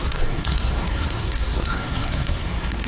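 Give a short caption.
Soft fantasy ambience: a steady low rumble under scattered tinkling, chime-like high notes and small clicks.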